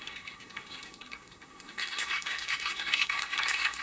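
Mustard seeds sizzling in hot coconut oil in a wide uruli. About one and a half seconds in, the soft sizzle turns into a dense crackle as the seeds begin to pop.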